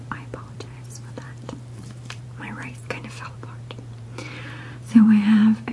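A woman whispering softly, with a few faint clicks and scrapes of a metal fork working into rice pilaf on a plate; a steady low hum runs underneath. The whisper grows louder near the end.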